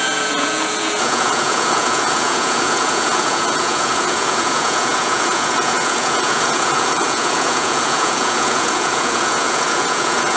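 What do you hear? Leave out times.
Black+Decker bench belt sander running with a steel knife blade ground against the belt: a steady grinding hiss over the motor hum.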